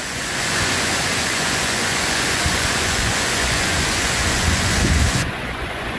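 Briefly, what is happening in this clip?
Wind buffeting the microphone.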